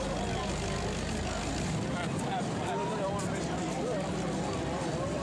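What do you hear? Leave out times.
Engine of a Lamborghini Countach-style supercar running steadily at low revs, heard close up, with a few sharp cracks over the engine note.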